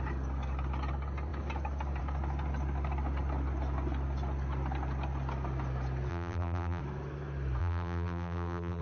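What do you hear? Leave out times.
Heavy diesel engine of a bulldozer running hard, with a rapid mechanical clatter over a steady low drone.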